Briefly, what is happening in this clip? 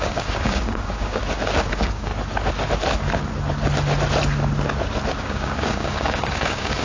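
Rubber-gloved hands squeezing and kneading a soap-soaked sponge in a bowl of thick foam: irregular wet squelches and crackles from the suds.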